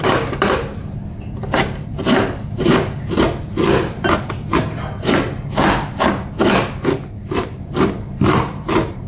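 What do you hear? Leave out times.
Kitchen knife chopping shredded cabbage on a cutting board.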